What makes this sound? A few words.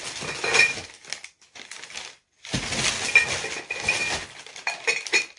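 plastic bag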